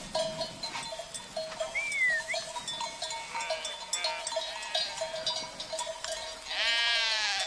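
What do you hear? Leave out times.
A flock of sheep bleating.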